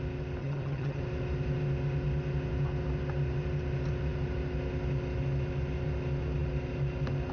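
An engine running steadily, a constant low hum with a few fixed tones above it and no change in speed.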